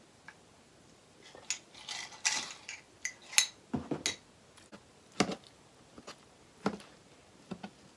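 Scattered clicks, clinks and short scrapes of a metal fork and dishes: a fork working cheesy fries on a metal sheet pan, with a dull knock about four seconds in.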